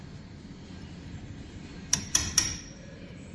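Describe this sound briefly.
Hammer tapping a steel punch held against the front wheel hub nut of a Polaris Ranger XP 1000.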